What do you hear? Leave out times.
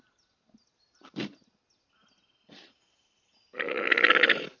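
Alpaca calling.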